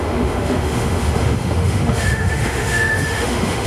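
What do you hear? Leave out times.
Passenger train coaches rolling past on the rails with a steady rumble of wheels over track. Over it comes high wheel squeal on the curve.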